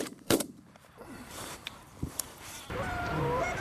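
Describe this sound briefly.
Geese honking: a single loud honk early on.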